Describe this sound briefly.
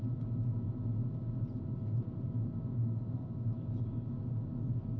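Steady cabin noise inside an Airbus A330-200 in flight: a constant low rumble of engines and airflow, with a few faint steady whining tones above it.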